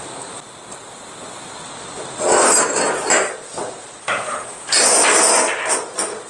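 Handling noise of a metal scuba backplate and its nylon webbing harness being moved about on a table: two loud bursts of clattering and rustling about two and a half and four and a half seconds in.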